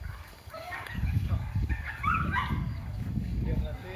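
Hunting dogs barking and yelping, a few short calls over a low rumble.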